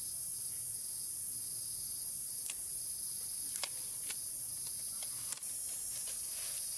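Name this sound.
insects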